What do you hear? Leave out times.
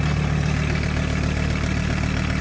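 Volkswagen T4's 2.4-litre AAB five-cylinder diesel engine idling steadily.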